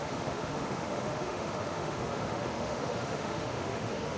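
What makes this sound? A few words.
stream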